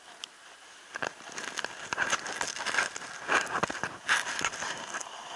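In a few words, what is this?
snow scraping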